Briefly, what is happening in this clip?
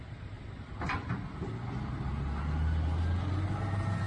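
Motor vehicles passing at the port.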